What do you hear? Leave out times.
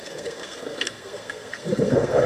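Scuba diver breathing through a regulator, heard underwater.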